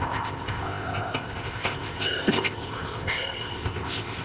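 Small steel wheel-trolley loaded with a bus spare wheel rolling on a concrete floor: casters rumbling with metal rattles and clicks, and two short squeaks about two and three seconds in.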